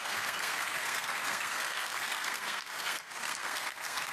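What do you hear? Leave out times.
Audience applauding: many hands clapping densely, with a few sharper single claps standing out.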